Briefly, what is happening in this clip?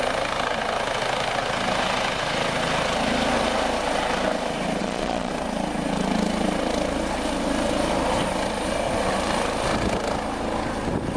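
Rescue helicopter flying in and coming down to land, its rotor and turbine running loud and steady.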